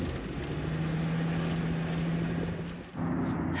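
Engine and road noise inside the cab of a 28 ft Coachmen Leprechaun motorhome driving on paved road, with a steady low drone in the middle. The sound cuts off abruptly about three seconds in.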